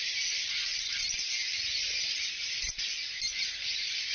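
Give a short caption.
Many caged birds calling at once, Fischer's lovebirds among them, in a dense, continuous, high-pitched chatter.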